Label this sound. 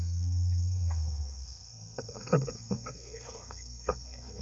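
rustling leaves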